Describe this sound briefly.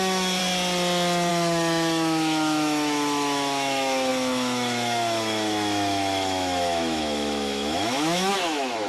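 Stihl MS361 two-stroke chainsaw, with a new piston and lower transfer porting, on a chainsaw dyno pull.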